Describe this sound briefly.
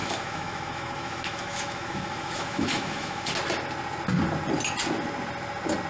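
Aspen tongue-and-groove boards knock and click lightly as they are worked into place.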